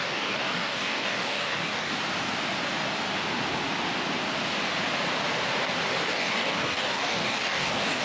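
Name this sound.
waterfall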